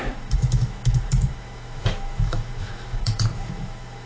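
Computer keyboard being typed: a short, uneven run of separate keystrokes as one word is entered.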